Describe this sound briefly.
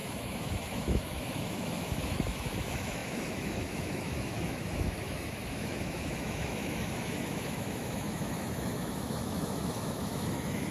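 Fast-flowing river pouring over a rocky rapid: a steady, loud rush of white water.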